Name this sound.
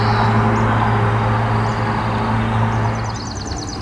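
engine, birds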